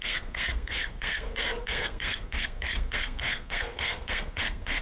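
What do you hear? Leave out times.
Small laser-cut plywood disc being sanded by hand on a sandpaper sanding block.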